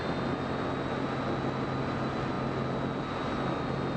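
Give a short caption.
Electric motor and propeller of a Phoenix 2000 RC motor glider whining steadily, its pitch wavering slightly, heard from a camera on board the plane with loud wind rush over the microphone.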